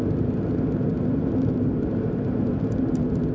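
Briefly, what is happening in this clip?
A car being driven at a steady cruise, heard from inside the cabin: a steady engine hum over tyre and road rumble.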